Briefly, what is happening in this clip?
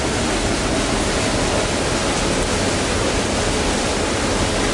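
Small birds chirping over a steady outdoor hiss that changes abruptly several times.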